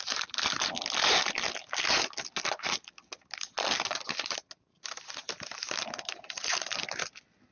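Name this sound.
foil wrapper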